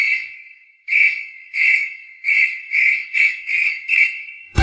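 A whistle is blown in short, shrill blasts that come faster toward the end, like a sports coach's whistle. Near the end a band kicks in with bass and drums.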